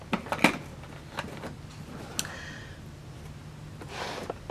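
Plastic sunglasses being handled: a handful of short, light clicks and taps from the frames and temple hinges, with a couple of brief soft swishes of noise.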